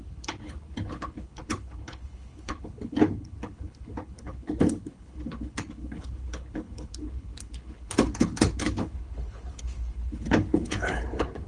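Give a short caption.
Scattered metallic clicks and ticks from hand work on a classic Mini's handbrake lever as it is bolted down.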